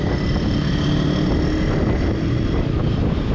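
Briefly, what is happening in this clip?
Motor scooter riding through town traffic: a steady rumble of its engine and wind on the microphone.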